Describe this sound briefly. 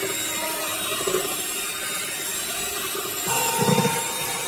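Electric hand mixer (Miyako) running at low speed, its beaters churning thick banana cake batter in a plastic bowl, with a few short louder spells along the way.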